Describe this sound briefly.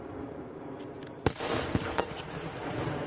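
Underwater fireworks bursting on a lake surface.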